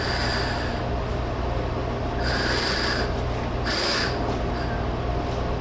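A person breathing out heavily through the nose, three breaths a couple of seconds apart; the last, about three and a half seconds in, is the sharpest and loudest.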